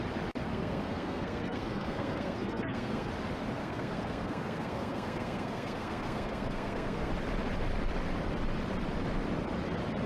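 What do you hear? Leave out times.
Ocean surf breaking on a shingle beach, with wind on an outdoor microphone: a steady rushing noise.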